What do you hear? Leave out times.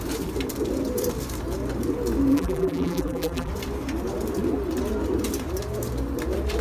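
A flock of domestic pigeons cooing continuously, many overlapping coos repeating on top of one another.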